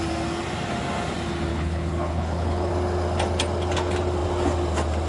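Caterpillar hydraulic excavator's diesel engine running steadily under load while it digs and swings. In the second half, a scatter of knocks and clatter as a bucketful of soil drops into the dump truck's bed.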